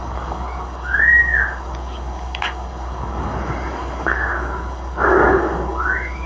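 Two short whistled notes, each rising and then falling, a few seconds apart. Between them comes a single sharp click, and a soft noisy puff comes just before the second note.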